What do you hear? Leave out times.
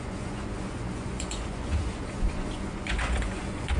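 Typing on a computer keyboard.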